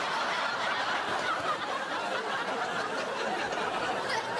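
Audience laughter: many people laughing together in a steady, loud wash.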